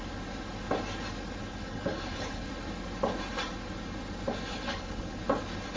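Kitchen knife cutting through a cylinder of dough and knocking on a wooden cutting board: about nine dull knocks, irregularly half a second to a second apart, over a steady low hum.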